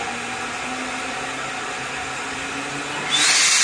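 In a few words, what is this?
steam locomotive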